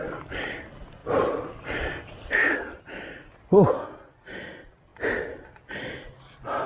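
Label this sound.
breathing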